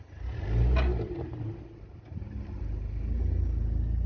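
An off-road 4x4's engine revs up and eases off, with a brief sharp knock about a second in. It then settles into a steady, louder low rumble under load.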